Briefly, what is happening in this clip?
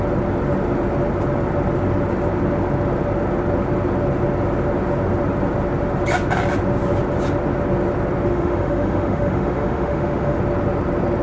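City bus running, heard from inside the passenger cabin: a steady engine hum with two held tones.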